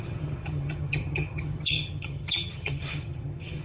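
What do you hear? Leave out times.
A few short, high squeaks from a baby monkey.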